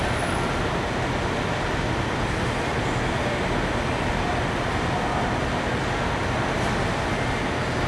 Kaohsiung Station - Night station hall
The station hall at night, Station broadcast messages, Sony ECM-MS907, Sony Hi-MD MZ-RH1
左營區 (Zuoying), 高雄市 (Kaohsiung City), 中華民國, 29 March 2012, 23:24